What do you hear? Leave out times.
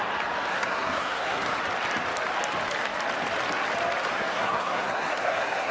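Audience applauding and laughing steadily after a joke, with scattered voices in the crowd.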